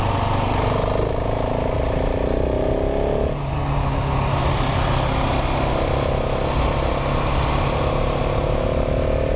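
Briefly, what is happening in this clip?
KTM 690 SMC R's LC4 single-cylinder engine running under way, with wind rush.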